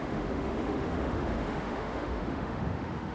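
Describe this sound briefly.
Sea surf breaking and washing up the shore, swelling and easing with each set of waves. Wind gusts rumble on the microphone a few times.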